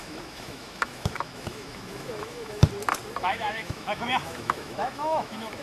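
Short shouts from football players across the pitch, with several sharp knocks scattered through, the loudest about two and a half seconds in.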